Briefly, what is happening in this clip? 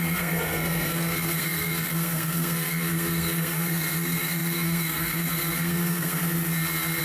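Camera drone's electric motors and propellers heard from on board: a steady hum with a thin high whine.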